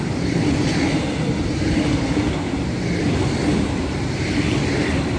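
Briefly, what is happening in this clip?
ICE high-speed electric train passing at close range.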